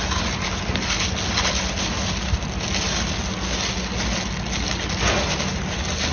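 Soft rustling and crackling of a plastic-gloved hand handling the meat and leaves of tré in a steel bowl of shredded green mango, over a steady low hum.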